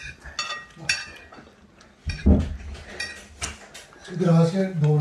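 Metal spoons clinking and scraping against ceramic dinner plates as people eat, in many short sharp clicks, with a duller knock about two and a half seconds in. Low voices talk briefly near the end.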